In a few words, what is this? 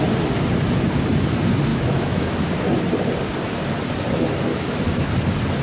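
thunder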